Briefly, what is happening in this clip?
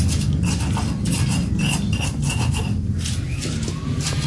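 Stone pestle grinding and crushing chillies in a stone mortar (cobek and ulekan), a busy run of gritty scrapes and knocks of stone on stone. A steady low hum runs underneath.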